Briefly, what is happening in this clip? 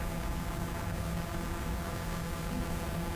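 Steady electrical mains hum with hiss in the recording.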